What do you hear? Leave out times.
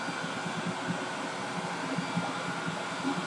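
Vacuum cleaner running steadily, heard at a distance from the microphone, with small knocks now and then.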